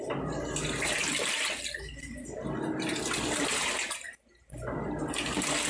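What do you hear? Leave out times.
Panasonic 7 kg top-load automatic washing machine agitating a load of laundry in water.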